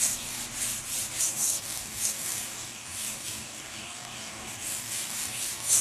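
Hand scrubbing of a wet, soapy floor with steel wool and a rag: repeated scratchy back-and-forth strokes, about two a second, easing off in the middle and picking up again near the end.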